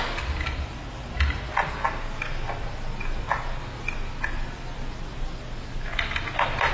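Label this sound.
computer clicks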